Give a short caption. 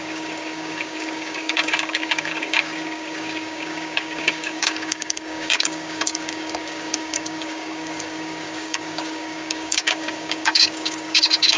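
Hand-tool work on parts of an old bench grinder's electrical switch.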